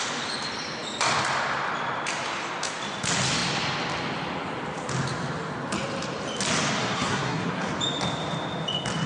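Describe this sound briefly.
Volleyballs being struck and bouncing on a wooden court.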